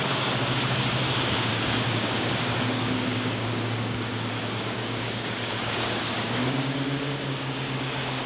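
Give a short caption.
Outboard motor of a rigid inflatable boat.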